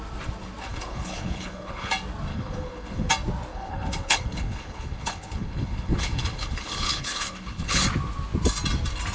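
Light metal clinks of a scale's hanging chain and hooks being handled against its metal pan: a few sharp clicks, about one and a half seconds in, three, four and seven and a half seconds in, over a steady low rumble.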